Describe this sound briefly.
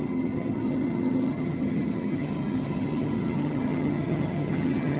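ÖBB class 1144 electric locomotive hauling an empty intercity train past: steady rumble of wheels on rail with a steady high whine.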